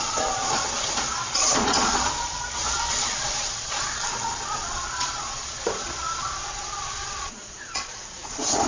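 Thick taro-leaf curry sizzling in a metal kadai as a metal spatula stirs and scrapes it around the pan, with a few sharper scrapes. The curry is being cooked down until nearly dry and almost done.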